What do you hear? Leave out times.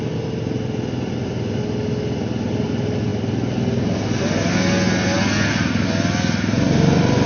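Arctic Cat 120 youth snowmobile's small engine running steadily as the sled drives up, getting louder as it nears.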